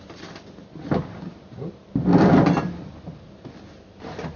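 Handling noises while a bottle is fetched: a knock about a second in, a longer, louder scrape a little after two seconds, then a few light clicks near the end.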